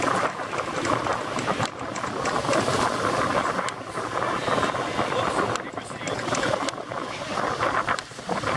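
Wind buffeting the camera microphone, a loud rushing noise that rises and falls, with people's voices mixed in underneath.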